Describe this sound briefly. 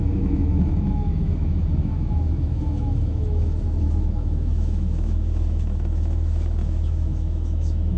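Electric tram slowing to a stop.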